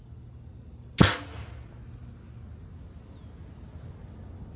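Homemade PVC pneumatic tennis ball cannon firing once, about a second in: a single sharp blast as its roughly 90 psi of stored air is dumped through the valve, dying away within a fraction of a second.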